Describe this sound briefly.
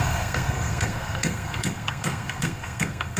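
Hammer blows on a steel drift against the gear-shift mechanism of a Sonalika Tiger tractor's gearbox.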